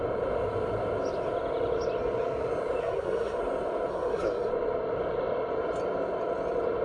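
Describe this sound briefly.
Electric hydraulic pump of an RC model truck crane running steadily with a hum and whine while the hydraulic arm moves, with a few faint ticks.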